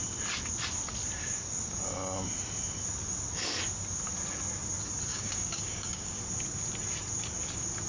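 Crickets chirring in a steady high-pitched trill, with a few faint clicks and one short, louder noise about three and a half seconds in.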